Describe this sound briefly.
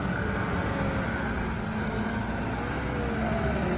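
Case 580 Super N backhoe's diesel engine running steadily as the machine drives and works its front loader.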